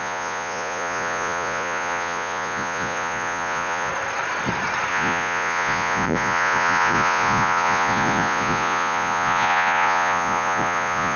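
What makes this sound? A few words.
train horn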